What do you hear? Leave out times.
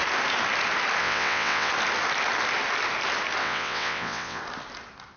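Audience applauding.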